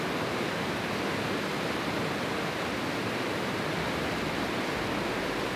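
Steady rush of a fast stream tumbling over rocks in white-water rapids.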